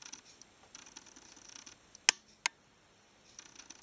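Two sharp clicks about a third of a second apart, with faint patchy hiss around them.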